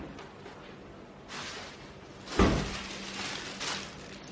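A sharp thump about two and a half seconds in, then a plastic bag of fresh mint leaves rustling and crinkling as it is handled.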